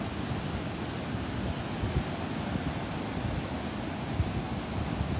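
Steady rush of ocean surf breaking on a beach, mixed with wind, with a brief knock near the end.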